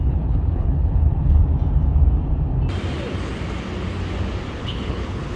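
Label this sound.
traffic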